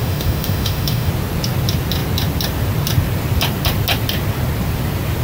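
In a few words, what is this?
pliers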